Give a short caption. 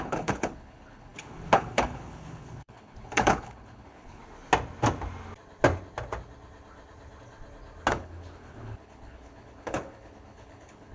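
Metal drink cans set down and shifted on a refrigerator's plastic shelves.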